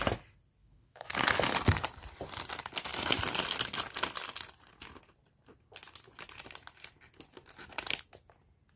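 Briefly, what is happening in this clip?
Plastic snack wrappers crinkling and tearing as packets are unwrapped by hand, in irregular bursts separated by short pauses.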